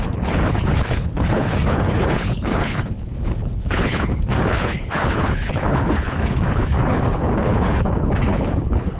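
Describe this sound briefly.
Heavy wind buffeting on a rider-worn camera's microphone at a gallop, over the uneven thud of the horse's hoofbeats.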